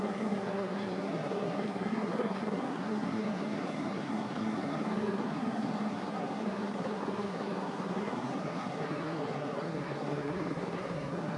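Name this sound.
printing press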